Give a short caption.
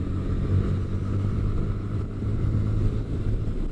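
Sinnis Akuma 125cc motorcycle engine running steadily at cruising speed, with constant wind and road noise.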